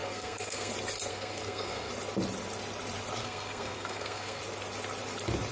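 Mutton and masala simmering and bubbling in an open aluminium pressure cooker over the steady low hum of an induction cooktop. A few light clicks in the first second and two thumps, about two and a half and five and a half seconds in.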